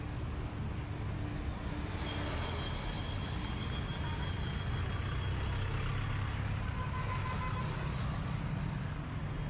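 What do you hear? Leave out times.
Busy city street traffic.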